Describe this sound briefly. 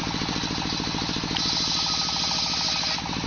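Engine-driven table circular saw running steadily while waru (sea hibiscus) wood is fed through the blade.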